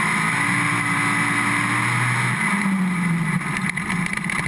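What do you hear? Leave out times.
Dirt-track race car's engine running hard, heard close from a camera on the car, with tire and wind noise.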